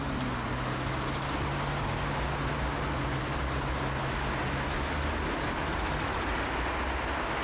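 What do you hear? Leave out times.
Road traffic going by.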